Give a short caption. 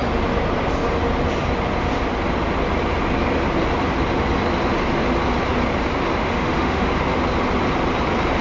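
Scania diesel engine of a Modasa Zeus 3 double-decker coach idling steadily: a loud, even mechanical drone with a deep rumble underneath.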